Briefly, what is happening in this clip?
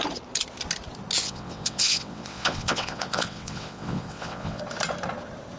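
Irregular metallic clicks and clinks of hand tools on the snowmobile's primary drive clutch bolt as it is tightened down.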